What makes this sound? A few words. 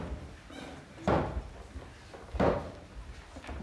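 thuds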